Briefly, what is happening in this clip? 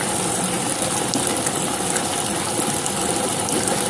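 Steady heavy rain: a dense, even hiss with scattered sharp drips.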